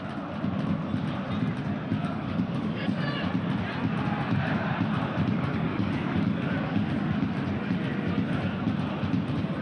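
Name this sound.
crowd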